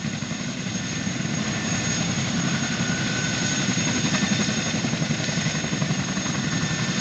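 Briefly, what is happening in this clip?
Two CH-47 Chinook tandem-rotor helicopters coming in low and landing, their rotor blades beating rapidly.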